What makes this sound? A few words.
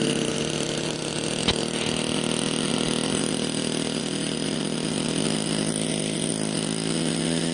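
model helicopter engine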